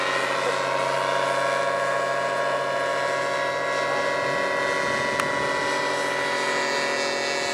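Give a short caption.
Motor and propeller of a radio-controlled Airco DH.2 biplane model in flight.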